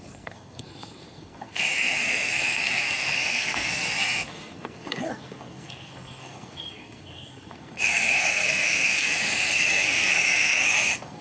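Rust-Oleum inverted marking paint aerosol can spraying in two steady hissing bursts of about three seconds each, with a pause between.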